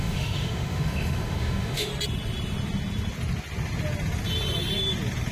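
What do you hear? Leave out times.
Busy street traffic with auto-rickshaws and motorcycles running steadily.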